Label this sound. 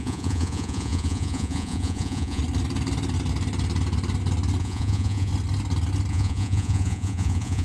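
car engine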